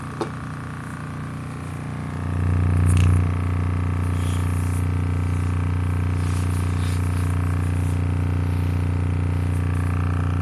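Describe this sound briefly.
A 6.5-inch midbass speaker driver in free air playing a steady low bass tone, its cone moving hard, heard as a buzzing hum with steady overtones.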